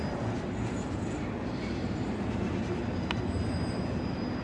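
CSX intermodal freight train's double-stack container cars rolling past on the rails: a steady low rumble of wheels and cars, with a faint high-pitched squeal and one sharp click about three seconds in.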